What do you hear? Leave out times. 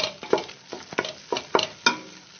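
Wooden spoon stirring and scraping a thick egg-and-onion pastilla sauce around a steel pot as it cooks down until dry.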